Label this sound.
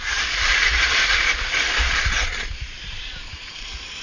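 skis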